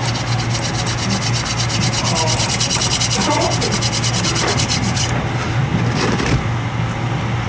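Hands rubbed briskly together close to the microphone, a fast, even scraping rhythm that stops about five seconds in. A few light knocks follow, over a steady low hum.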